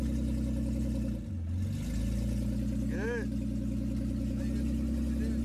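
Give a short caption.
Infiniti car engine idling steadily.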